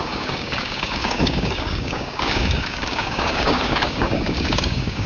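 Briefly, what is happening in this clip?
Ride noise from a Transition Sentinel mountain bike descending a dirt forest trail: wind buffeting the GoPro microphone and tyres rolling over the dirt, with frequent rattles and knocks from the bike over the rough ground.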